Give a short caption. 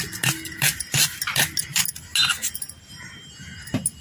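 Steel spoon clinking and scraping against a steel plate while stirring ghee into powdered sugar.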